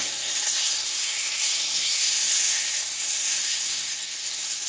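Irish bangers frying in butter in a hot skillet, with a steady sizzle. A light knock comes just after the start.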